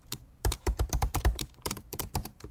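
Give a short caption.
Typing on a computer keyboard: a quick run of keystrokes as a password is entered.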